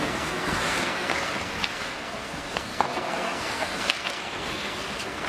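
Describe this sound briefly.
Indoor ice hockey rink during play: a steady wash of skates scraping the ice and crowd noise, broken by a few sharp clacks from sticks and puck.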